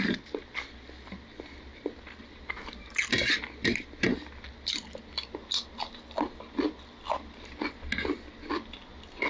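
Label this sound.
chewing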